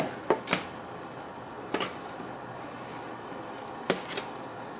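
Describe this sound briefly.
A santoku-style kitchen knife chopping down onto a cutting board.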